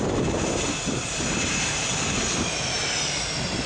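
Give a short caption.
F/A-18 jet on its landing approach: a steady high whine of its engines over a low rumble.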